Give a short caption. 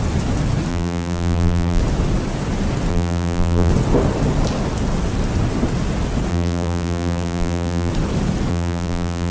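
Heavy rain pouring steadily, with thunder.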